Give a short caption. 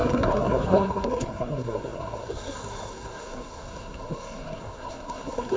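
Scuba diver breathing through a regulator underwater.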